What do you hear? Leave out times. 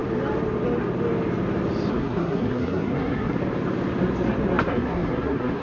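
Eizan Electric Railway electric train running along the track, heard from inside the car behind the driver's cab: a steady motor hum and wheel-on-rail noise with occasional sharp clicks.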